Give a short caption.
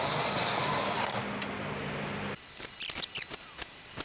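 Cordless drill-driver running a sump-pan bolt in loosely.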